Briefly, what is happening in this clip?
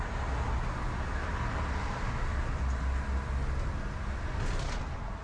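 Car driving along a city street: a steady low road and engine rumble.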